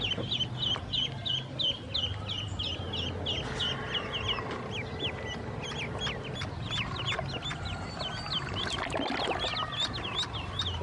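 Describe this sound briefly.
Ducklings peeping continuously, a rapid run of short, high, falling peeps.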